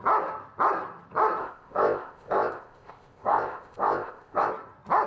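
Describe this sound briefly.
German Shepherd protection dogs barking again and again at a decoy in a bite suit, the guard barking meant to warn off a threat.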